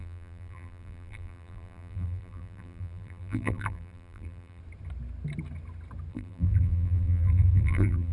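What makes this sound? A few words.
boat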